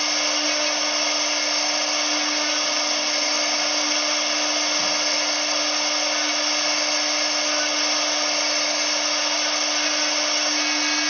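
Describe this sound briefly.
CNC router spindle running steadily while its carving bit routes a relief pattern into MDF board: a constant whine over the even hiss of the cut.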